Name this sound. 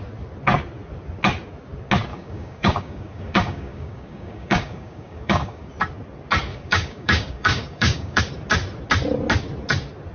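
hammering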